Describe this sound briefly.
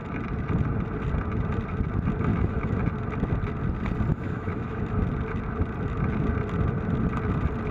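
A motor-vehicle engine running steadily, with a few short clicks late on.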